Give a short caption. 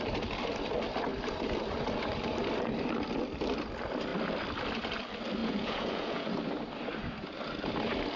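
Santa Cruz Heckler e-mountain bike riding a dirt trail: tyres rolling and crunching over dirt, roots and gravel, with frequent rattles and knocks from the bike over bumps.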